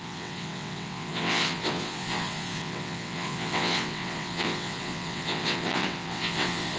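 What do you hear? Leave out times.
John Deere hydraulic excavator demolishing a wood-frame building.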